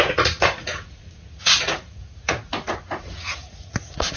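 Scattered clicks and knocks of a power cord and plug being handled at a power strip, with a sharp click near the end.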